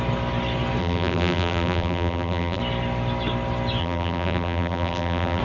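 Aquarium air pump humming steadily at one unchanging pitch, over an even hiss.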